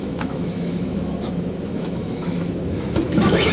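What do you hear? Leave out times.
A steady low mechanical hum, with rustling and knocks from handling close to the microphone now and then.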